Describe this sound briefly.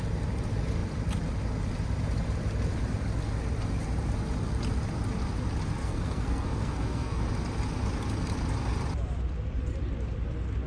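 Outdoor field sound of a steady low rumble.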